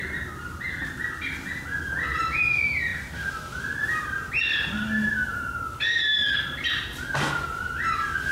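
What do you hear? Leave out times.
High whistling with one hand cupped at the mouth, wavering, stepping and sliding in pitch in short phrases.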